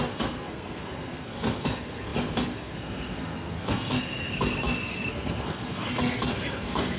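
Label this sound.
train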